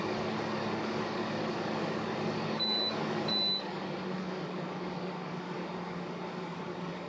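Sunpentown WA-1211S window air conditioner running with a steady whooshing hum. About two and a half seconds in its control panel beeps twice as buttons are pressed, and the running sound then settles a little quieter and lower.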